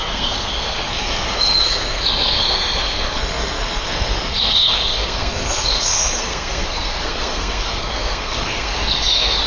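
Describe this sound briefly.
Birds calling: many short, high chirps and squawks, one after another, over a low steady rumble of background noise.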